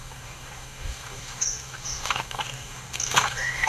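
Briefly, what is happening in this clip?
Hands splashing and sloshing in shallow river water while working through a wet cast net.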